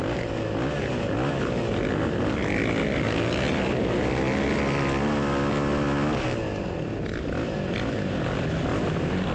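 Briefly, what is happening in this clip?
Yamaha racing quad's single-cylinder four-stroke engine run hard at high revs, heard from on board, its pitch climbing and dropping as the rider accelerates and shifts.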